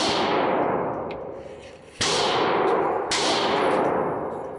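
Three shots from a GSG 1911 .22 LR pistol, the second about two seconds after the first and the third about a second later, each followed by a long echoing fade.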